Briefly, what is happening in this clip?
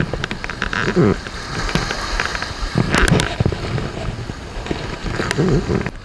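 Small waves sloshing and washing among the rocks of a stone jetty in irregular surges, with wind buffeting the microphone.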